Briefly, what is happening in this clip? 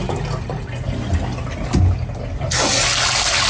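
Kitchen tap running into a large aluminium pot of rice in a stainless steel sink while the rice is rinsed by hand.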